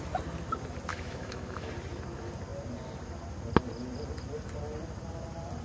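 An insect's high, rapid pulsing trill, in two stretches: the first stops about one and a half seconds in, and the second starts again past the midpoint. A single sharp click just before four seconds in is the loudest sound.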